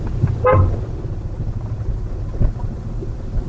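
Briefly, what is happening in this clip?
Steady low road and engine rumble heard inside a Toyota Vellfire's cabin in slow city traffic.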